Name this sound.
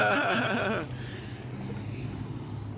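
voice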